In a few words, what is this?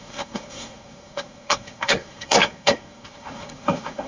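clamps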